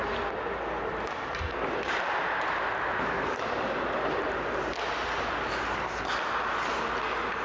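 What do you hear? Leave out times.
Ice hockey rink at practice: skate blades scraping the ice under a steady noise, with scattered sharp clacks of sticks and pucks and a constant low rumble beneath.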